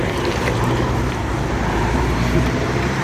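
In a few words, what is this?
vehicle engine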